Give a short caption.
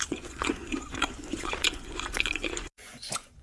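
Close-miked eating sounds: crunchy bites and chewing of fried chicken nuggets smothered in cheese sauce.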